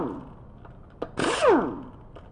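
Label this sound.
impact wrench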